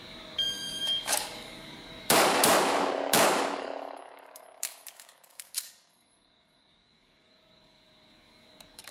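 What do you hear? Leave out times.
A shot timer beeps.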